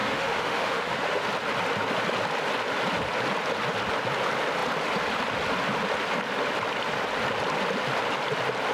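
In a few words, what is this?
river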